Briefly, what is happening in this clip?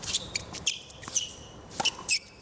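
Tennis rally on a hard court: sharp pops of the ball off the strings and its bounces on the court at irregular intervals, beginning with a serve, with short high squeaks among them.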